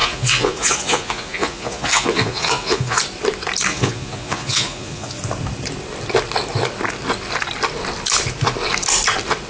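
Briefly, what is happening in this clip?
Close-miked chewing and wet mouth sounds of a person eating rice with egusi soup and meat: an irregular run of sharp smacks and clicks, a few much louder than the rest.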